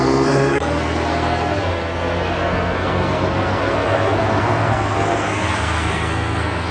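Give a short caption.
Engines of several vehicles accelerating past one after another, each engine tone rising in pitch as it goes.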